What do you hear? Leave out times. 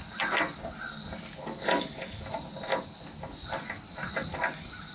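Steady high insect chorus with a repeating pulse. Scattered clicks and knocks of hydraulic hose fittings being handled on the valve block.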